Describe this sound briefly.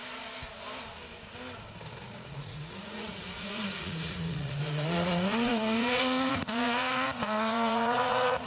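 Rally car engine at full throttle on a gravel stage, growing steadily louder as it approaches, its pitch dropping and climbing through gear changes before holding high and loud.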